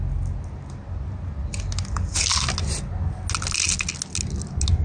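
Gritty crunching and crackling of potting soil topped with coarse granite grit as a rooted hydrangea cutting's soil plug is pulled out of a plastic plug-tray cell, in two bursts about a second apart, the second the louder.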